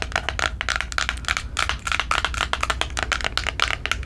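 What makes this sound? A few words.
nail tapping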